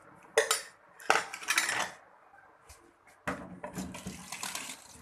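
A foil-lined oven tray clattering and scraping as it is handled and pushed into an electric oven: a sharp knock, a louder second of clanking, then a longer rattling scrape of metal and crinkling foil from about three seconds in.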